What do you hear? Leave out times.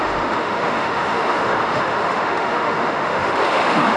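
Shallow river water running fast over rocks, a steady rushing, with wind buffeting the microphone for about the first two-thirds.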